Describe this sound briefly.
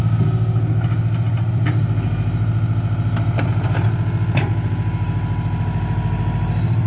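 Komatsu PC60 excavator's diesel engine running steadily while the machine digs.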